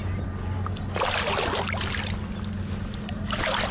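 Water splashing in two bursts as a hooked fish thrashes at the surface while it is grabbed by hand: a longer burst about a second in and a shorter one near the end. A steady low hum lies underneath.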